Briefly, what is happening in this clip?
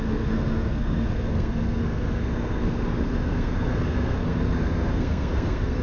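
Mercedes S65 AMG's twin-turbo V12 pulling at high speed under steady wind and road noise.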